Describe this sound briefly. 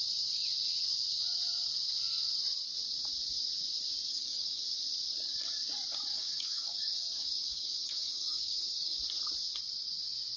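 A steady, high-pitched chorus of insects, crickets or cicadas, droning without a break.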